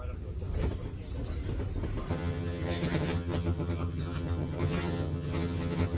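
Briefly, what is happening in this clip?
Interior of a Volvo B5LH hybrid double-decker bus on the move: steady low drivetrain and road rumble with frequent sharp rattles and knocks from the body and fittings.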